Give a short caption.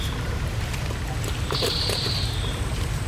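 Knife slitting open the belly of a large catfish, with soft clicks from the blade and handling over a low steady rumble.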